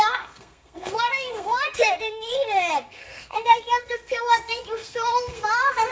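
Speech only: a young boy talking in a high voice in short phrases, the words unclear.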